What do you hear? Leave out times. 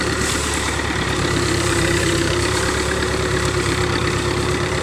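New Holland Dabung 85 HP tractor's diesel engine running steadily as it pulls a trolley loaded with sugarcane, growing louder as the tractor comes closer.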